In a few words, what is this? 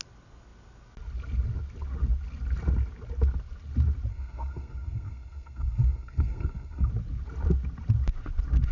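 kayak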